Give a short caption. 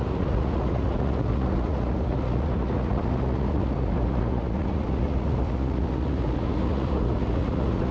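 Motorcycle cruising steadily, with wind rushing over the microphone and the engine and tyre noise running beneath it.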